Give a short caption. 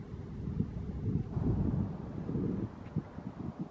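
Wind blowing across the camera's microphone, a low rumbling noise that swells and fades in gusts.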